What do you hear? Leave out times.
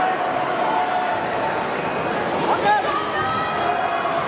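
Fencing-hall ambience: a steady hubbub of many voices in a large hall, with a few short sharp knocks and squeaks scattered through it, from footwork and blades on the piste.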